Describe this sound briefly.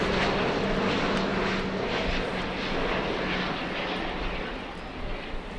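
Jet airliner engines roaring loudly as the aircraft passes.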